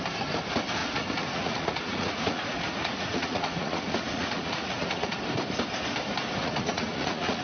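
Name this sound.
diesel train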